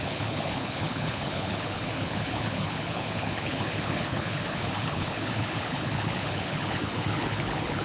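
Steady rushing and splashing of a mountain river's small cascade pouring over stepped rock ledges.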